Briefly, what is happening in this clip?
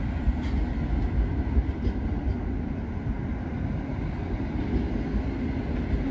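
PKP Intercity passenger coaches rolling past along a station platform: a steady rumble of wheels on rail with scattered clicks as the wheels pass over rail joints.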